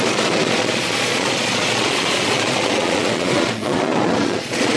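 Truck-mounted carpet-cleaning extraction wand with a hybrid glide, drawing vacuum through the carpet: a steady rushing hiss. The hiss breaks off briefly and changes about four seconds in.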